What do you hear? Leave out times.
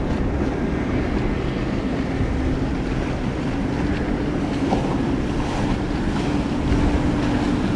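Wind buffeting the microphone over water sloshing along a kayak's hull.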